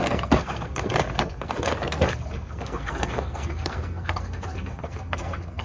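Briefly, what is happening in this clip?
French bulldog puppy nosing into an open plastic bag of dry dog food: the bag crinkles and rustles with quick small clicks.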